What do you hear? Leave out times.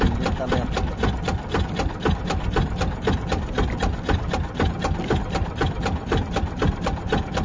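A small fishing boat's engine runs steadily under way while trolling, with a fast, even beat of firing strokes and a steady hum.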